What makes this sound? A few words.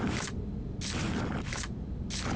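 handling noise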